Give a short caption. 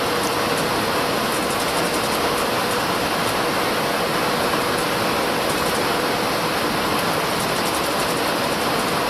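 Steady cabin noise of an Airbus A319 airliner: an even rush of air and engine noise with a thin steady tone running through it.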